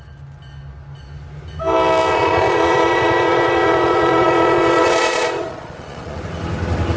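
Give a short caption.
Pair of EMD FP9A diesel locomotives approaching, their engines rumbling louder as they near.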